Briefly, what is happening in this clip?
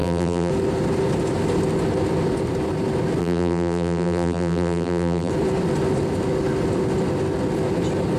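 Steady jet engine and airflow noise inside the cabin of an Airbus A321 on its descent, with a low hum running through it.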